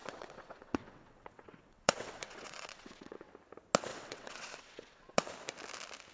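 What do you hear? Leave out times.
Aerial fireworks bursting overhead.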